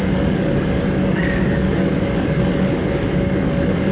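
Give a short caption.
Cabin noise of an Embraer 190 taxiing, its two GE CF34-10E turbofans running steadily at low thrust.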